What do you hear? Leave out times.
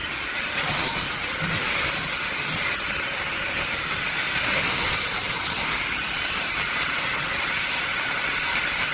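A few sharp knocks.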